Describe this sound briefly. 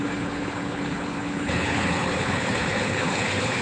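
JCB JS140 tracked excavator's diesel engine running steadily with a constant hum as the machine moves on its tracks.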